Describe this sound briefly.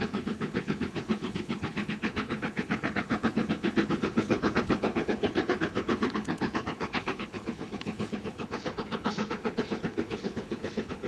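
Steam locomotive working a train in the distance.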